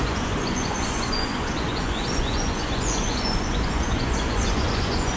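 Steady low outdoor rumble, with small birds chirping in many short, quick notes throughout.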